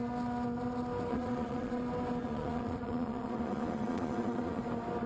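DJI Phantom quadcopter's motors and propellers running in flight, a steady buzzing hum held at one pitch, heard close up from the camera the drone carries.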